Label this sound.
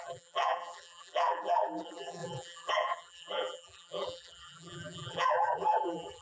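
dog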